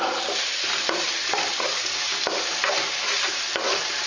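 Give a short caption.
Chopped tomatoes, onions and green chillies sizzling in hot oil in a non-stick kadai, stirred with a wooden spatula that scrapes against the pan in quick, frequent strokes.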